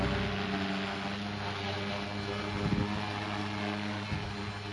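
Walkera V450D03 electric RC helicopter hovering close by: a steady hum from its spinning rotor blades and brushless outrunner motor, easing slightly quieter.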